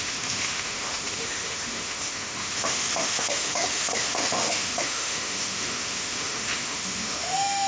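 Garlic cloves and sliced onion sizzling in hot oil in a metal kadai, a steady hiss. About two and a half seconds in, a utensil stirring the pan gives a run of sharp clicks and scrapes for a couple of seconds.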